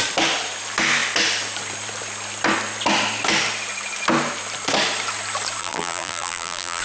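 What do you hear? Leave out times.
Wood chopping: around seventeen irregularly spaced, sharp blows of hand tools biting into a felled tree trunk as it is hewn into a dugout canoe, each strike ringing briefly.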